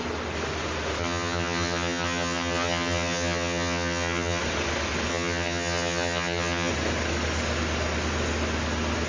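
Diesel engine of a concrete mixer truck running at close range, a steady low hum, over general street traffic noise.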